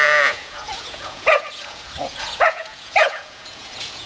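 Young border collie barking three times, short sharp yelps about a second apart, while working goats. A long drawn-out call comes at the very start.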